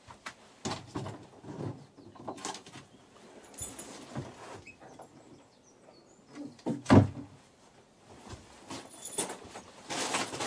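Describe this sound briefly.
Irregular knocks, creaks and rustles of someone moving about a wood-panelled cabin with a backpack.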